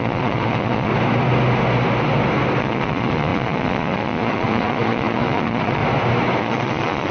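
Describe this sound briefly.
Volvo B11R double-decker bus's six-cylinder diesel engine running as the bus moves slowly, heard as a steady, even rushing noise.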